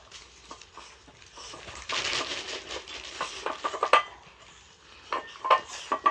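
Dogs eating from stainless steel bowls in a raised stand, their muzzles clinking the metal in quick bursts of small taps, heaviest about three seconds in and again near the end.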